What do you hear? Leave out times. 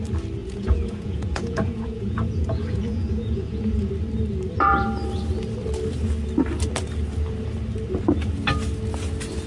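Wood fire crackling in a firebox under a cast iron cauldron, with scattered sharp pops.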